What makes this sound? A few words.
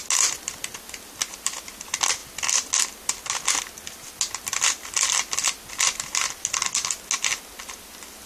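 Rubik's cube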